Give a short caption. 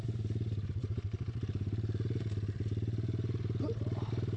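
SSR 170TX pit bike's engine running as it is ridden.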